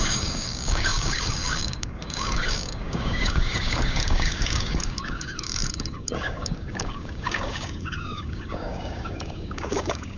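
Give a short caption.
Water splashing and sloshing around a fishing kayak, with scattered knocks and clicks from handling on board.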